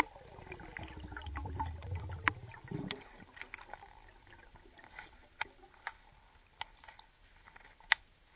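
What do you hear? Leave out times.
Muffled underwater sound around a scuba diver, heard through the camera's housing: scattered sharp clicks and knocks, and two low bubbling rumbles.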